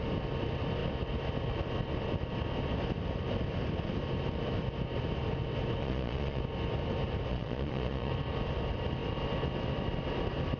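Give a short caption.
Heavy wind rumbling over the microphone on a motorcycle riding at a steady highway speed in a strong, gusting crosswind. The engine holds a steady, unchanging note underneath.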